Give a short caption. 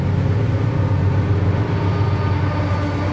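Trains passing.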